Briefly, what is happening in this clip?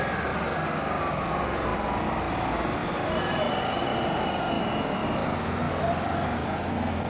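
Cars and SUVs of a motorcade driving past on a road at a steady traffic rumble, with voices of roadside onlookers mixed in.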